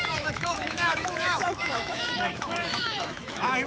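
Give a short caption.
Many voices shouting and cheering at once, overlapping high-pitched yells with no clear words.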